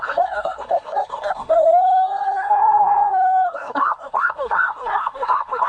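A high-pitched voice laughing in quick rising-and-falling bursts, several a second, with one long squeal about one and a half seconds in that rises and then falls in pitch before the quick laughing resumes.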